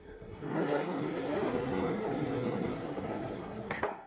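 The casters of a rolling chair rolling across a hard floor. A steady rolling noise starts about half a second in and ends with a knock just before the end.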